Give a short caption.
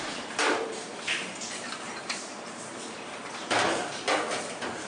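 Bar tools being handled: a few sharp clinks and knocks of a steel jigger, shaker tins and a glass liqueur bottle on the bar counter.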